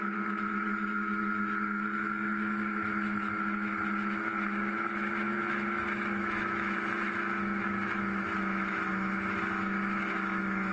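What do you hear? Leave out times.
Tricopter's electric motors and propellers heard from the onboard camera: a loud, steady buzz with an even pitch that wavers only slightly.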